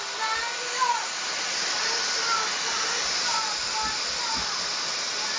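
Dyson DC35 cordless stick vacuum running steadily at full suction: an even, high hiss of rushing air from its motor and cyclone.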